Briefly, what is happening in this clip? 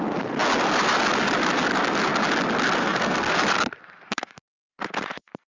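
Boiling water heard through an iPod's microphone that has dropped into the pot.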